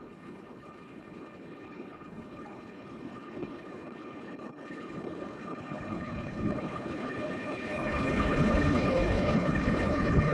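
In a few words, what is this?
train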